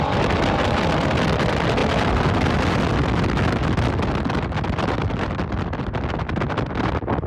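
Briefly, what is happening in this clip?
Straight-piped Audi A4 exhaust accelerating down the road, its note rising and falling with the revs.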